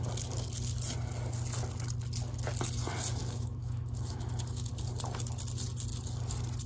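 Soft rustling and small scattered clicks as beaded bracelets are slid onto a wrist close to the microphone, over a steady low hum.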